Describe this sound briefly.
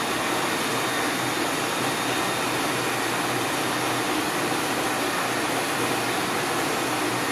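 STEP 100 escalator step-cleaning machine switching on.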